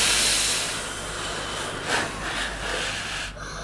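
Ramen noodles being slurped: a long airy slurp at the start, then a couple of shorter slurps around the middle.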